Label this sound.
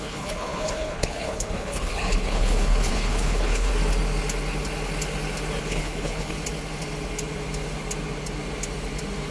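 car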